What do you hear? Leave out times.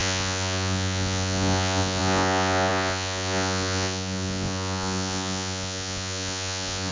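High-pressure car-wash spray hissing steadily against a car's body, with a low machine hum underneath and small changes as the jet moves.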